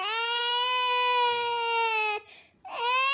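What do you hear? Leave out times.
Two long, drawn-out baby-like crying wails.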